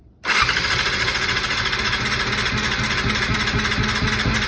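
Electric starter cranking a 2000 Yamaha R6's 600 cc inline-four with no choke on freshly rebuilt carburettors, the engine not catching. The cranking starts about half a second in, runs steadily for about four and a half seconds and stops abruptly.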